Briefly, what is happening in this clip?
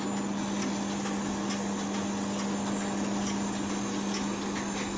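FR900 continuous band sealer running, its conveyor drive motor and cooling fan giving a steady hum with an airy hiss, overlaid by many light clicks and rattles from the moving mechanism as a plastic bag is fed through.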